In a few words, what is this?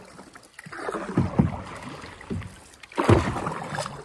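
canoe paddling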